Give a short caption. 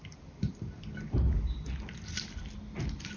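A metal fork pulling slow-cooked lamb shank meat off the bone on a ceramic plate: the soft tearing of the meat comes apart easily, with irregular clicks and scrapes of the fork tines against the plate.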